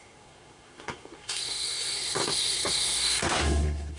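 Compressed air hissing into a kerb-damaged moped tyre in two spells, then the tyre bursts at 2.5 bar with a sudden loud bang about three seconds in. A low rumble follows and trails off over about a second.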